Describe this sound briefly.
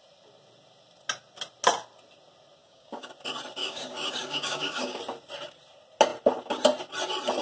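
A long steel spoon scraping and stirring thick masala around the bottom of a stainless steel pressure cooker, in two long stretches.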